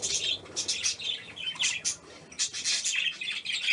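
A flock of budgerigars chattering: many short, quick chirps and squawks overlapping with no pause.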